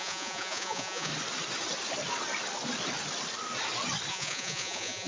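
Water of the Río Torrox running over rocks: a steady rushing.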